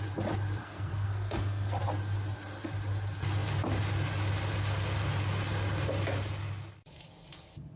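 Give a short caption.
A minced beef, egg and spring onion filling sizzling in a non-stick frying pan while a wooden spatula stirs and scrapes it, with clicks of the spatula over a steady low hum.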